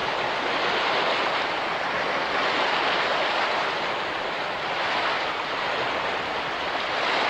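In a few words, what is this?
water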